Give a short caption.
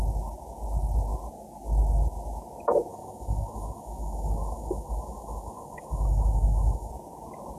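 Root pruning with scissors.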